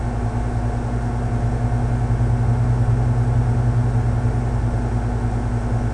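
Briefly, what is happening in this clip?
Steady low hum with a few constant tones above it, unchanging throughout.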